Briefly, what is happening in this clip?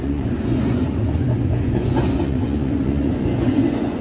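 A BNSF intermodal freight train's double-stack well cars rolling past close by: a loud, steady rumble of steel wheels on the rails with scattered clicks and clanks.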